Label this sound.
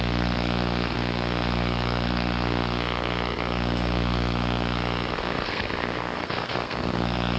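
drone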